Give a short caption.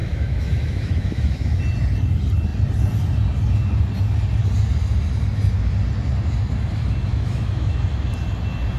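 A loaded double-stack intermodal container train rolling past close by.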